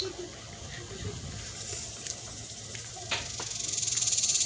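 High, rapidly pulsing insect trill swelling up about three and a half seconds in, with a few sharp clicks before it.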